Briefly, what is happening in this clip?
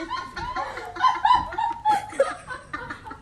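High-pitched laughing in quick repeated bursts.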